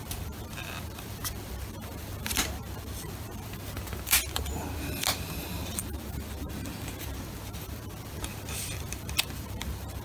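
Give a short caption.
A handful of sharp, separate clicks and light taps at irregular intervals.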